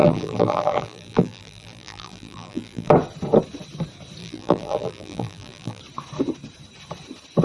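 Close-up eating sounds: chewing and mouth noises in short bursts, broken by several sharp clicks, the loudest about two and a half seconds in.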